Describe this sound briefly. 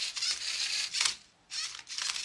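Lego Mindstorms robot's motors and gears whirring as it turns and flips a Rubik's cube.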